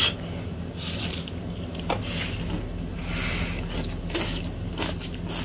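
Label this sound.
slurping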